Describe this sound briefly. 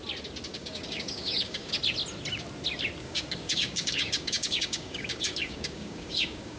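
Small songbirds chirping and singing, a dense run of short, quick calls and trills, with a faint low background noise underneath.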